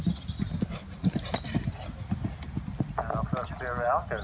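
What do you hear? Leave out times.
Horse's hooves thudding on a sand arena in an irregular run of beats as it goes round a show-jumping course.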